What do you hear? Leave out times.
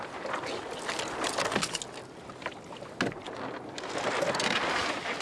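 Water lapping and splashing against a kayak's hull, rising and falling in irregular surges.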